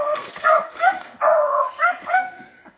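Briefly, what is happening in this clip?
Beagles giving tongue while running a rabbit.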